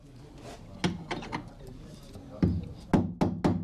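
Hammer taps driving a ball bearing by its outer ring into a heated Simson two-stroke engine crankcase. A handful of sharp knocks come at uneven spacing, the heaviest in the last second and a half.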